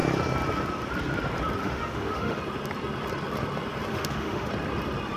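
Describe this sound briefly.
Small motorcycle engine running steadily while riding along, with wind rushing over the microphone and a faint wavering whine.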